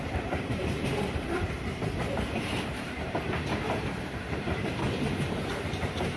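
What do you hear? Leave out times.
Freight train of covered hopper wagons rolling past close by.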